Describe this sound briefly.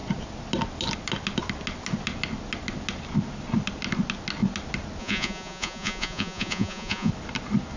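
A tiny metal spoon stirring a creamy mixture in a small glass bowl, clicking and tapping against the glass in an irregular run of light clinks.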